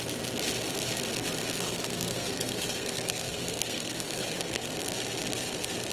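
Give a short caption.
Stick-welding arc on a 7018 electrode running a bead into a bevel groove in steel plate: a steady, even crackle full of fine spitting ticks.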